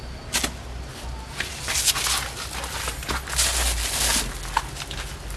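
Dry, crisp rustling and crunching of burnt rice husk being handled and patted down by gloved hands, in irregular short bursts with a few small clicks, over a low steady rumble.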